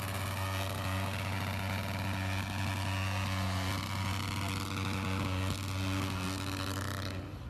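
Dirt bike engine held at steady high revs, one unchanging pitch, then falling away near the end as the bike moves off.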